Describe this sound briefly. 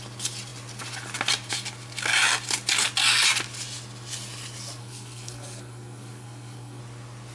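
Stainless-steel pocket knife blade slicing through a sheet of paper in a series of rasping cuts.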